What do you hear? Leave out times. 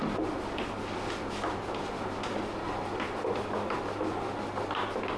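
A terry towel rubbed over wet hair and a face: soft, irregular cloth rustles and light taps scattered over a steady low background hum.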